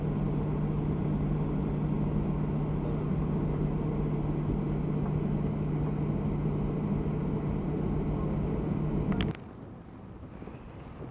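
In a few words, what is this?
engine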